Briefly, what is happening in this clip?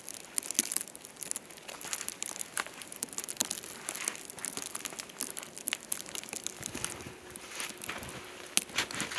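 Footsteps crunching through deep, fresh snow.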